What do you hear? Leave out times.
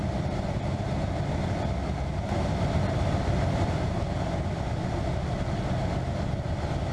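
Piper J3C Cub's Continental flat-four engine and propeller running steadily in flight, heard from inside the cockpit.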